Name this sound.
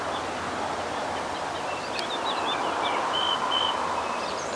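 bird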